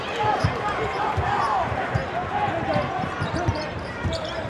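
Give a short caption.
Basketball game ambience on a hardwood court: a ball bouncing again and again, with voices and crowd noise around it.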